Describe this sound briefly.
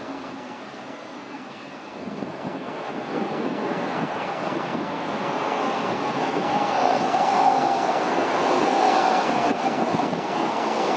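Electric train running through a station: wheel and rail noise with a steady whine.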